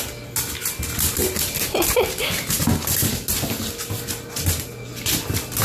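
Small dogs playing tug with a rope toy on a wooden floor: a busy run of clicks and scuffles, with a brief dog vocalisation about two seconds in.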